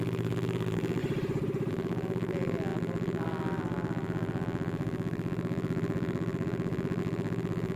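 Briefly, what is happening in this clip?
Outrigger fishing boat's engine running steadily under way.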